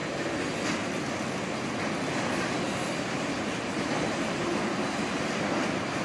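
Mixed freight train's cars rolling past, a steady rumble of steel wheels on the rails with a few faint clacks.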